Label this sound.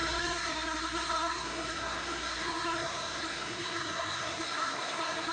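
quadcopter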